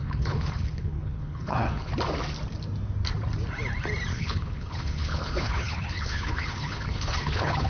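A hooked sheepshead splashing and sloshing at the water's surface during the fight, with a few sharp splashes over a steady low rumble.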